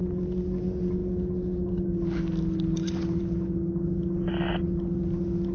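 A boat motor droning steadily at an even pitch, with a short rasp about four seconds in.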